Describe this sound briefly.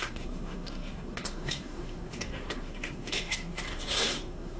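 Mealtime handling sounds: a fork clicking and scraping in a plastic takeout tray, with plastic rustling and scattered light clicks and knocks.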